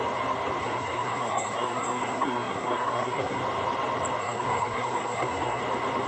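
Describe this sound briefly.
A boring head in a machine spindle makes a steady cut, boring out a worn pin hole in the steel plate of a backhoe link.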